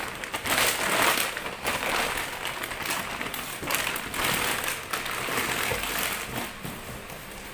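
Clear plastic bag crinkling and rustling as it is handled up close, in irregular bursts.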